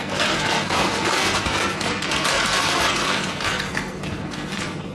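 Plastic bag of frozen mango being handled and opened, the packaging crinkling in a run of short, irregular rustles.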